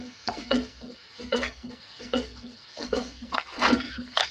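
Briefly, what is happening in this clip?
Homemade wood-fired alpha-type Stirling engine running slowly with its crank set to a 90-degree phase angle.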